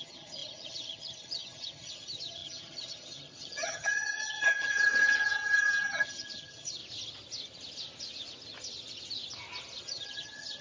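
A rooster crowing once, loud and long, about three and a half seconds in, followed near the end by a fainter crow from another rooster. Steady high chirping runs in the background.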